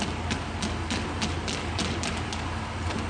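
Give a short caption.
Silent rifle drill: irregular sharp slaps and clacks of hands striking rifles and of rifle fittings rattling.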